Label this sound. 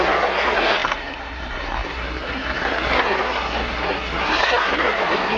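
waves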